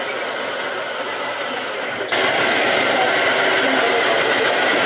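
Handheld hair dryer blowing steadily while hair is brushed out with a round brush, jumping suddenly to a louder level about two seconds in.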